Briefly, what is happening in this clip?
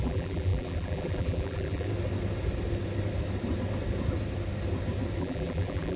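Creality Ender 3 V2 3D printer printing at high speed under Klipper: its stepper motors and cooling fans run steadily, with quick small fluctuations as the print head darts about.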